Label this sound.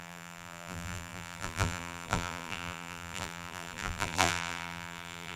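knocks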